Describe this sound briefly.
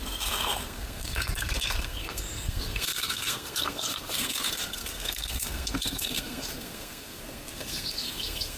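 Scattered light taps and clicks of glass jars and peppers being handled, with a few faint bird chirps.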